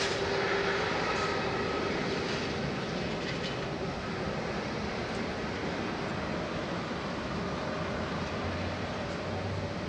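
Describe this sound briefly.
Taxiing Airbus A330-300's Rolls-Royce Trent 700 turbofans running at low thrust.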